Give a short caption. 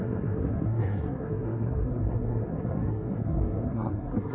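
A 1932 R1 subway car running through a tunnel: a loud steady rumble of traction motors and steel wheels on rail.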